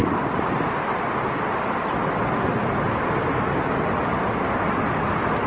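Steady outdoor background noise of wind and city traffic, with a brief louder burst right at the start.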